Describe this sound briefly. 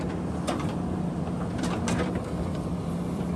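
JCB backhoe loader's diesel engine running steadily under load while its bucket digs into earth and rock, with sharp knocks and clanks scattered through as the bucket strikes stones.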